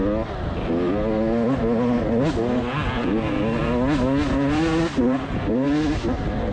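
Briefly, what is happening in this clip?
KTM dirt bike engine revving hard and falling off over and over.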